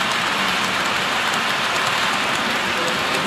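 Model railway train rolling past on the layout's track: a steady rattle of small metal wheels on the rails, with faint rapid ticks.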